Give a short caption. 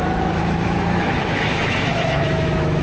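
Go-kart motor running continuously, its pitch slowly dipping and rising several times as the throttle changes.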